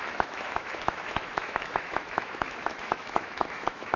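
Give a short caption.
Audience and stage party applauding steadily.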